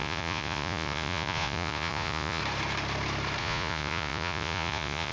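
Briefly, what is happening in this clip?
Captain mini tractor's engine running steadily under load, with the front-mounted reaper's cutter bar working through dry crop stalks and adding a continuous mechanical clatter.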